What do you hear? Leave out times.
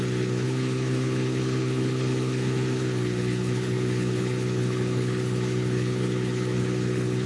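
Arc welding steel: a steady low hum from the welding power setup, its pitch shifting slightly a few times, under a constant crackling hiss from the arc.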